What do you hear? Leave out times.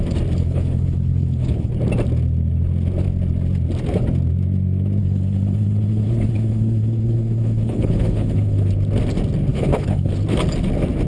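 Off-road prerunner truck's engine pulling hard, heard from inside the cab. The engine note climbs in pitch.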